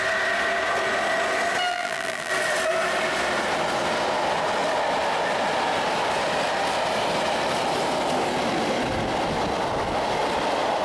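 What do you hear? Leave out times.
An electric-hauled intermodal freight train passing close at speed.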